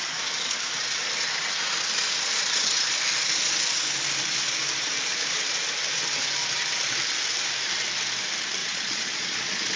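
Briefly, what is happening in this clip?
Electric model trains running on metal track: a steady running noise of wheels and motors.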